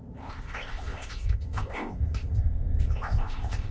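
Bathwater sloshing and dripping as a person shifts in a filled bathtub, growing louder, over a low hum that also builds.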